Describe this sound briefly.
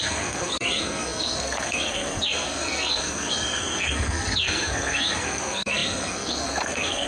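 Red-capped cardinal (Bolivian subspecies, Paroaria gularis cervicalis) singing.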